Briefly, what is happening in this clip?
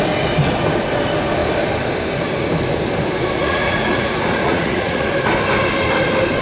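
Stockholm metro C6 car running between stations, heard from inside the car: a steady rumble of wheels and running gear with a motor whine that slowly drops in pitch.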